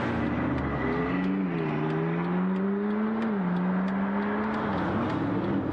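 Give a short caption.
Mercedes-Benz SLS AMG's V8 engine heard from inside the cabin, pulling away and accelerating. Its pitch climbs and drops back several times as it changes gear.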